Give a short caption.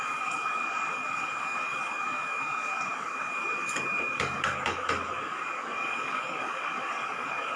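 Steady machine whine over a hiss.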